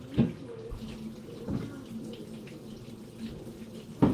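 Liquid running steadily in a kitchen, with two sharp knocks, a small one about half a second in and a louder one near the end.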